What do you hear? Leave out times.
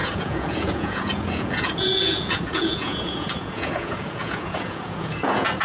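Steel tools clinking and scraping against a tractor front axle.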